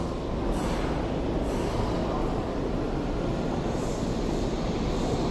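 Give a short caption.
Underground station noise from an electric commuter train, a Tokyu local.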